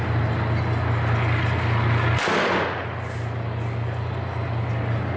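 A single loud bang of weapon fire about two seconds in, with a short echo after it, over a steady low rumble.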